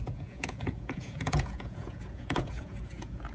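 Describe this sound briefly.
Scattered small plastic clicks, taps and rustles of hands working a zip tie around the hinge bracket of a 2009 Hyundai Elantra's broken sun visor, with a few sharper clicks along the way.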